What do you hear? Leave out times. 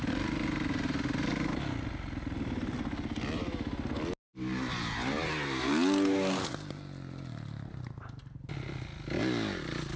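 Kawasaki 450 four-stroke dirt bike engine running hard on a rough trail, revs rising and falling, picked up on board the bike.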